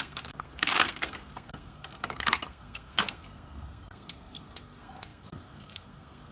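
Close handling noises from hands working a plastic toy figure: a few rough rustling scrapes, then a quick run of sharp clicks.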